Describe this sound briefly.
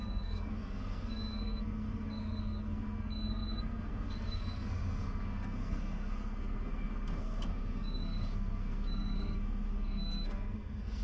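Dennis Elite refuse truck's diesel engine running steadily while driving, heard from inside the cab, with a few knocks and rattles.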